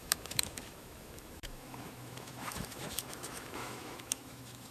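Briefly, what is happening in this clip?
Knife cutting through dried, cured bacon on a stone.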